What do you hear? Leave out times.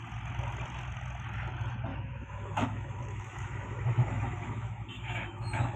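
Diesel engines of a JCB 3DX backhoe loader and a tractor running steadily at a low hum, with a few sharp knocks as the backhoe bucket digs and handles rock and soil.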